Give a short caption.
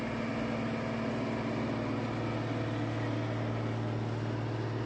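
Big John Deere four-wheel-drive tractors running under load, pulling tillage implements through dry soil.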